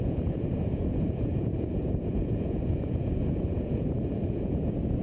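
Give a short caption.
Wind rushing over the microphone of a camera on a moving motorcycle, mixed with the bike's engine running at a steady cruise: a constant low rumble with no gear changes or revving.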